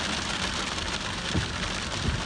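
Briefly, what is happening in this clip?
Rain falling on a small car's roof and windshield, heard from inside the cabin as a steady patter, with a few dull thumps scattered through it.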